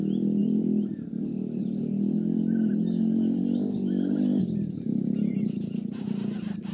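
A steady low engine-like drone with small birds chirping in the background; about two-thirds of the way in, a loud high hiss joins.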